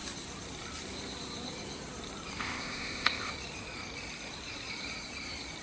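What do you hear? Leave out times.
Steady high insect trilling over a low rumble.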